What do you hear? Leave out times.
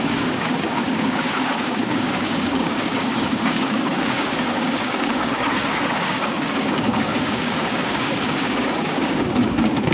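Massed firecrackers of a Kerala temple fireworks display (vedikkettu) going off in a dense, unbroken barrage, the individual cracks merging into one steady din. It grows louder.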